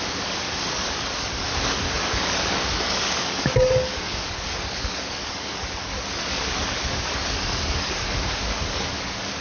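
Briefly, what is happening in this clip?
Sea waves washing against shore rocks, a steady rush that swells and eases.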